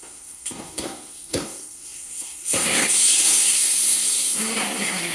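Electric mixer grinder: a few clicks and knocks as the steel jar is set on the base, then the motor runs for about two and a half seconds, grinding grated coconut with chili a little finer, and winds down with a falling pitch when switched off.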